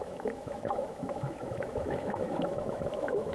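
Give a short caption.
Muffled underwater water noise.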